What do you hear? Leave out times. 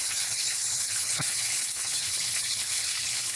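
Lamb chops sizzling steadily in hot fat in a cast-iron skillet, an even hiss of pan-frying as they are turned with tongs.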